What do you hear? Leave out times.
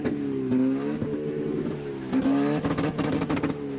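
Car engine being revved over and over.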